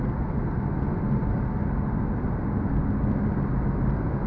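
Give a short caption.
Steady road and engine noise of a car cruising at road speed, heard from inside the cabin: tyre rumble and engine drone at an even level with no sudden sounds.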